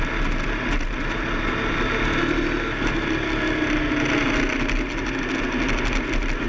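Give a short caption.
Kawasaki ZX-10R's inline-four engine at speed on track, its pitch repeatedly rising and falling as it accelerates, shifts and backs off through the corners, under a constant rush of wind noise.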